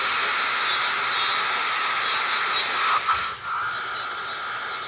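AM transistor radio hissing with loud static and a steady high whistle: the radio's ferrite-rod antenna has been turned out of line with the transmitter's magnetic field, so the transmitted voice no longer comes through. A brief clunk of the radio being handled about three and a half seconds in, after which the hiss is a little quieter.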